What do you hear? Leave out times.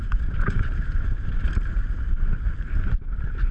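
Orange 5 full-suspension mountain bike descending a dirt trail: a constant rumble of tyres and wind on the camera's microphone, with frequent knocks and rattles as the bike jolts over roots and rocks.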